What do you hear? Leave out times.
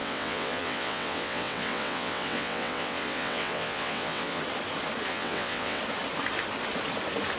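Steady rush of water at a canal lock, an even hiss with no break.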